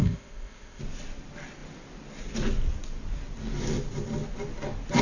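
Chef's knife sawing lengthwise through the netted rind of a Hami melon on a plastic cutting board: scraping, crunching strokes with several dull knocks, just after the start, about two and a half seconds in and near the end, as the blade and melon bump the board.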